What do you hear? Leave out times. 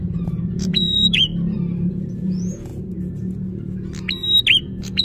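A red-headed prenjak, an ashy tailorbird, singing.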